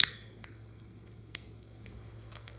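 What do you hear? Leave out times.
Hands kneading and pressing glossy slime mixed with foam beads and floam.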